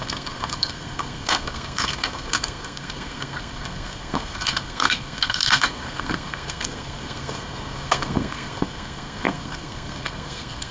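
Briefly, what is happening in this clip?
Plastic clips and housing of a 2005 Ford Mustang instrument cluster clicking and snapping as the bezel and lens are pried off and the cluster is taken apart. The clicks are light and scattered.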